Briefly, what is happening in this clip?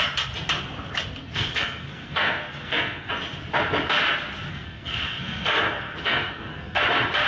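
Weight plates and a barbell clanking: a string of sharp, irregular metallic clanks, about fifteen of them.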